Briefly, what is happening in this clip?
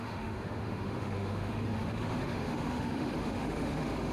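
2009 Volvo VNM semi tractor's 10.8-litre Volvo D11 diesel running as the truck drives.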